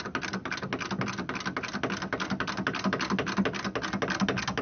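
Hydraulic bottle jack being pumped by hand to lift a lawn tractor: a rapid, even run of clicks from the quick pump strokes.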